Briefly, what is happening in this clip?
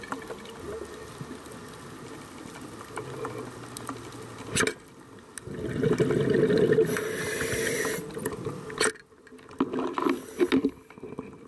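Scuba regulator breathing underwater.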